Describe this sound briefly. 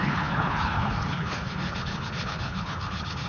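Sandpaper rubbed by hand over Feather Fill G2 primer on a steel truck cab, in quick, even back-and-forth strokes.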